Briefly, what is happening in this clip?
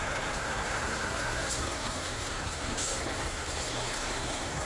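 Märklin 81701 Z-scale model steam tank locomotive running around the track with its freight wagons: the small electric motor whirs and the wheels rattle over the rails.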